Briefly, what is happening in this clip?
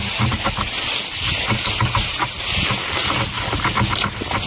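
Cross-country skis sliding over snow.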